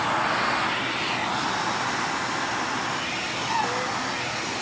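Dyson Cinetic Big Ball vacuum cleaner running steadily, sucking air through a pet grooming tool that is being drawn through a husky's thick undercoat.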